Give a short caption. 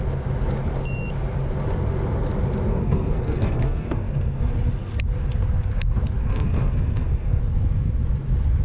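Steady wind rumble on a bicycle-mounted action camera's microphone with tyre and road noise from riding.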